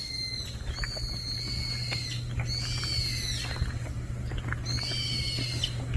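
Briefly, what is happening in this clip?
An animal calling over and over in short, high-pitched cries, each rising and falling in pitch, about ten in all.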